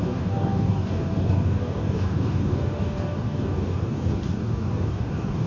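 Small aircraft's engine running steadily in flight, heard from inside the cabin as an even low drone.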